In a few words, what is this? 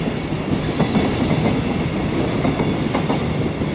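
freight train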